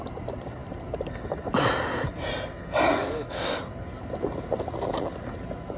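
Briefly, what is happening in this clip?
Air blown out through a straw bubbling into a glass flask of liquid.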